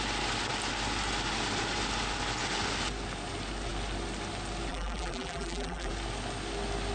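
Dough rounds frying in hot vegetable oil in a frying pan: a steady sizzling hiss with a few small pops. The sizzle drops suddenly to a quieter level a little under three seconds in.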